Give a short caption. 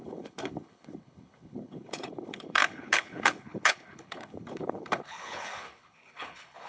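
Wooden pallet boards knocking and clattering against each other as they are handled and unloaded from a van.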